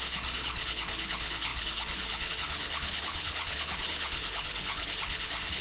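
The 1988 Yamaha Moto 4 YFM225's single-cylinder engine cranking over steadily with a rapid, even pulsing churn during a compression test. The spark plug is out and a gauge is in its place, building to about 75 PSI, which is improved but still low.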